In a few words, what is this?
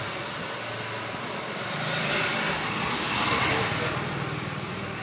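traffic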